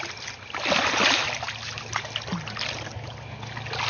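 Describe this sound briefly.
Water splashing and trickling at the water's edge as a hooked sturgeon is handled on the bank, with small knocks.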